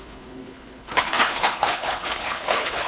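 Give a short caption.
Paper airsickness bag being handled and unfolded.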